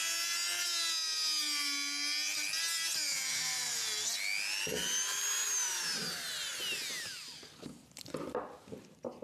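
A power tool's motor whines as it saws through a washing-machine drain pump's impeller, the pitch wavering under load. About halfway through the whine rises briefly, then winds down and stops, followed by a few light clicks and knocks of handling.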